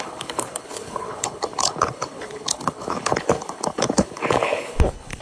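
Handling noise on the recording device: fingers tapping and rubbing close to the microphone in a quick, irregular run of clicks and rustles, then a loud thump about four and a half seconds in followed by a low rumble that fades.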